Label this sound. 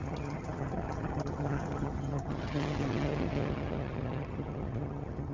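rumble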